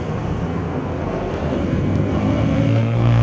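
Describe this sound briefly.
Street traffic with cars and motorcycles passing. One engine climbs in pitch and grows louder as it passes.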